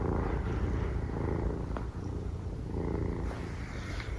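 A domestic cat purring steadily, the purr swelling and easing with each breath about once a second.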